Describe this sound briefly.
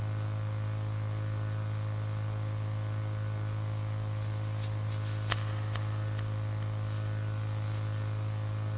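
Loud, steady electrical mains hum from the sound system: a low buzz with many even overtones that never changes.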